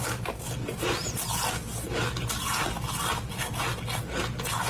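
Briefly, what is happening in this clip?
Freezer frost being bitten and chewed: a continuous run of crisp crunching and crackling as the packed ice crystals break in the mouth.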